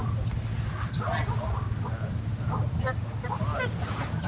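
Geese honking and calling, many short overlapping calls, with a steady low rumble underneath.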